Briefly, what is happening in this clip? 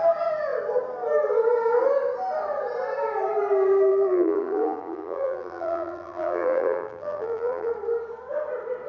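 Three eastern timber wolves howling together in a chorus, several overlapping howls gliding up and down in pitch.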